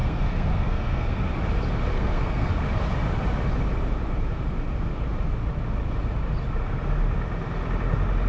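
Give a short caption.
Steady road and traffic noise from a car driving through town, a low continuous rumble.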